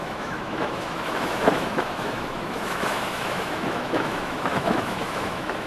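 Wind and surf over open water, with a motorboat running through the chop and occasional sharper splashes, the loudest about two seconds in.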